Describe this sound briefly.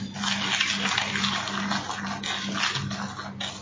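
Hand whisk beating egg yolks into creamed butter and sugar in a stainless steel bowl: a fast, continuous swishing and scraping of the wires against the bowl.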